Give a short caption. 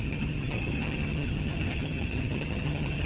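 Freight train cars rolling past on the rails.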